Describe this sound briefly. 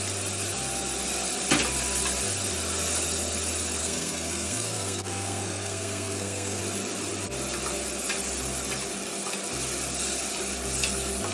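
Mushrooms, baby corn and snow peas sizzling in a pot while a spatula stirs and scrapes them, with scattered clicks of the spatula against the pot.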